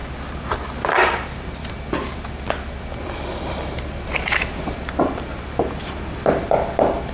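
Tarot cards being gathered up and slid together across a cloth-covered table, with a louder sweep about half a second in, then the deck knocked square with a few sharp taps near the end.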